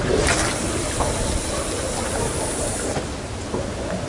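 A surfcasting rod swishing through a long cast about half a second in, then the line hissing off the reel's spool for about two and a half seconds until it stops.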